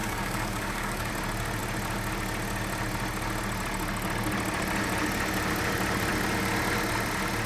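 BMW 545i's 4.4-litre V8 idling steadily under the open hood, with no lifter tick, knocking or belt squeal to be heard: it sounds healthy.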